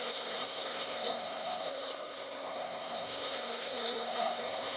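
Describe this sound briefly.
CNC-converted Precision Matthews PM-25MV milling machine cutting a wooden block with an end mill on a roughing pass: the spindle runs steadily under the rough, hissing noise of the cutter chipping wood. The sound changes suddenly several times, alternating between a lower, duller cut and a brighter, louder one.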